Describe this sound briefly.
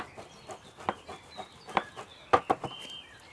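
Hard cheese grated on a stainless steel box grater.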